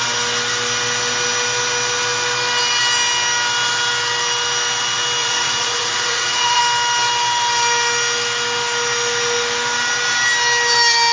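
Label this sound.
router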